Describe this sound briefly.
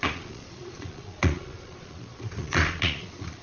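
Irregular clicks, taps and soft low thumps of hands pressing a washing machine's rubber door boot back onto the rim of the front opening.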